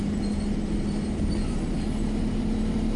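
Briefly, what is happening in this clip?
Alexander Dennis Enviro 200 MMC single-deck bus heard from inside the saloon while under way: a steady engine and drivetrain drone with road noise.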